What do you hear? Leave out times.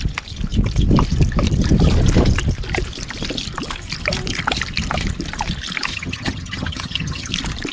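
Water trickling in a thin stream from the neck of a plastic jerrycan, splashing onto something held in the hands.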